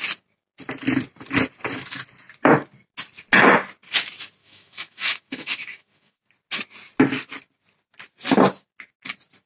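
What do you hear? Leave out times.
Hands working shortcrust dough into a baking-paper-lined tart tin: irregular rustling and crinkling of the paper with short scrapes and soft knocks. A rolling pin is rolled over the tin's rim to cut off the excess dough.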